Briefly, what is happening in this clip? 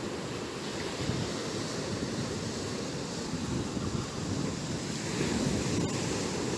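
Rough Black Sea surf breaking and washing up a sandy beach in a small storm, a continuous rushing wash that swells and ebbs with each wave.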